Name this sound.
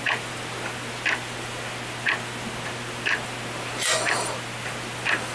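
clock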